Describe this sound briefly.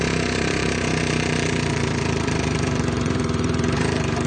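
A motorcycle engine running loudly, its revs rising and falling a couple of times.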